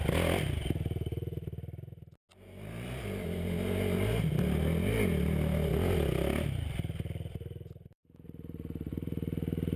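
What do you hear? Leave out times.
Enduro motorcycle engine revving hard, its pitch rising and falling as the throttle is worked, heard close from an onboard camera.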